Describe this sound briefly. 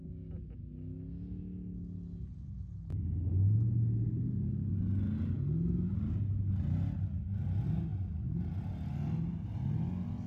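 An off-road vehicle's engine revving up and down again and again, its pitch rising and falling with the throttle.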